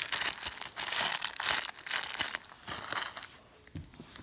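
Clear plastic packaging around a squishy toy crinkling as it is handled and squeezed, stopping about three and a half seconds in. A soft knock near the end.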